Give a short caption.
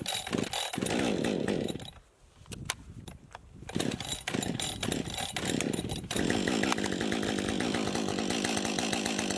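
Husqvarna 550 XP two-stroke chainsaw being pull-started on cold snow.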